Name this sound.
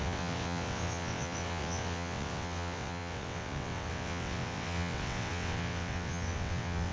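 ocean waves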